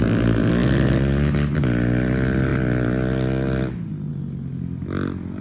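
Dirt bike engine running hard on a motocross track, loud with its pitch wavering as the throttle works. About three and a half seconds in it drops away suddenly, and fainter revs rise and fall after.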